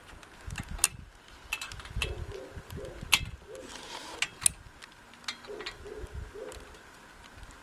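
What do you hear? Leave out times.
Allen wrench clicking and clinking against a steel bolt and bracket as it is turned in short strokes, tightening the stabilizer clamp of a hand-crank laundry wringer.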